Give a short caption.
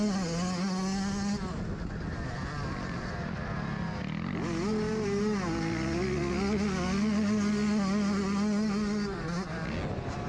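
Yamaha YZ125 two-stroke single-cylinder motocross engine ridden hard.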